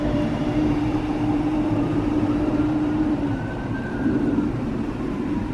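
Pepsi fizzing in a glass tumbler as it is poured and foams up, a soft steady hiss. Under it runs a steady low hum that drops away about three and a half seconds in.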